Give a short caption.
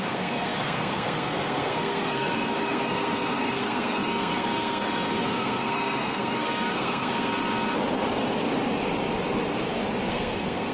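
Steady whining rush of a turbine running on the flight line during aircraft refuelling.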